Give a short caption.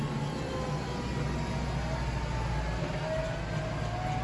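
Kubota tractor's diesel engine running steadily with a front-mounted snowblower attached, with a faint whine that slides up and down in pitch.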